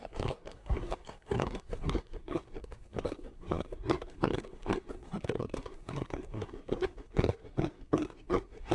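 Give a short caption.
Close-miked crunching and crackling of crushed frozen ice being bitten and chewed: a dense, rapid run of brittle crunches.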